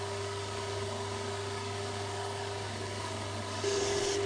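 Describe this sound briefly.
Wood lathe running with a steady motor hum while a skew chisel cuts beads into a spinning wooden spindle, the scraping hiss of the cuts coming and going.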